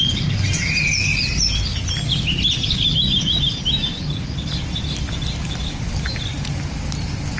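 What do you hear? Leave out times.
Outdoor ambience with birds chirping in short high bursts.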